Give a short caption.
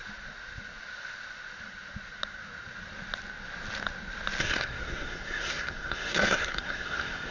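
Water rushing and sloshing as a rider slides down an enclosed water slide tube. It grows louder as the ride goes on.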